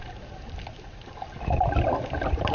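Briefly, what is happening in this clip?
Muffled underwater sound picked up through a GoPro's waterproof housing as a spearfisher swims over the seabed: irregular surges of gurgling and sloshing water, scattered with sharp clicks and knocks.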